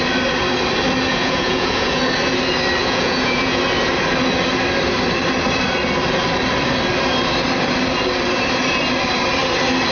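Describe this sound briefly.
Coal hopper cars of a long freight train rolling past close by: steel wheels running on the rail, loud and steady, with several high ringing tones held above the rumble.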